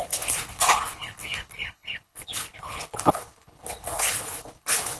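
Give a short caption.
Irregular clinks, knocks and clatter of hard objects being handled and set down, with short pauses.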